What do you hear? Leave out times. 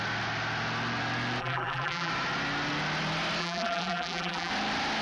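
LLY Duramax 6.6-litre V8 turbodiesel in a Chevy Silverado pulling under load on a chassis dyno, its note climbing steadily as the revs rise.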